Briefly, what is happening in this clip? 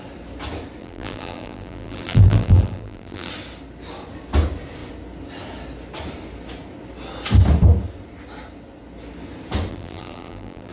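Heavy thuds of a person doing burpees on rubber gym mats: a double thud as the body drops to the floor and kicks back.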